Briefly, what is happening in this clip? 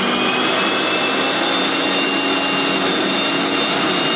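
Food processor motor running steadily, pureeing frozen mixed fruit as a little water is poured in.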